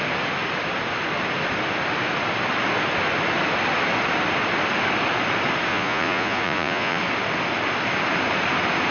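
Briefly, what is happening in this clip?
Heavy rain falling steadily, an even hiss that holds the same level throughout.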